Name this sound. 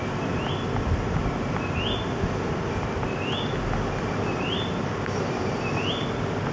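animal call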